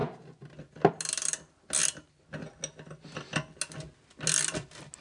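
Open-end steel wrenches clicking and rattling against the nut and shaft of a mower drive roller's bevel-gear differential as the screw is worked tight: sharp separate clicks, a quick run of ticks about a second in, then scattered clinks.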